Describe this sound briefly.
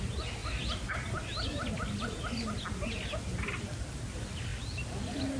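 Blue-and-yellow macaws giving a series of harsh squawks.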